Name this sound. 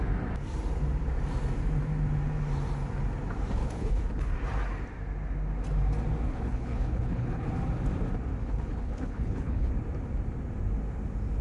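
car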